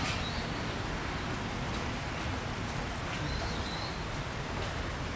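A steady, even hiss like falling rain, with a few faint clicks.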